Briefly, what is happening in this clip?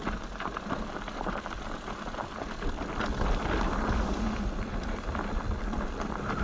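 Mountain bike rolling down a rough, stony trail.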